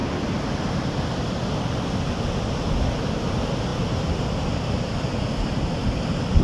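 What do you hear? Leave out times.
Muddy river in flood rushing past in a continuous torrent, a steady, even rushing noise.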